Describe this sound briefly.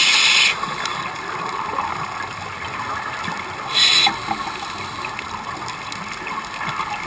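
Scuba diver breathing through a regulator underwater: a gurgling rush of exhaled bubbles.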